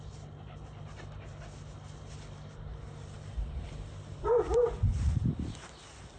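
A small dog barks twice in quick succession, about four and a half seconds in, while attacking a snake, followed by a brief low rumble.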